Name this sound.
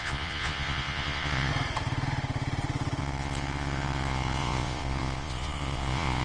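motorcycle engine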